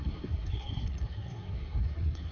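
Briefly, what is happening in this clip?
Spinning reel clicking in scattered, irregular ticks under the load of a heavy fish on a bent rod, over a steady low rumble of wind on the microphone. A few short, faint high chirps of birds come through.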